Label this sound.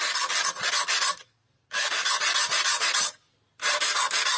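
saw file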